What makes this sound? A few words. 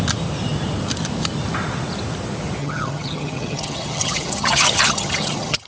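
fishing net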